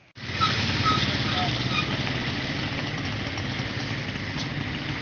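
A vehicle engine running steadily, a low even rumble, with faint voices in the background. The sound drops out for a moment just after the start.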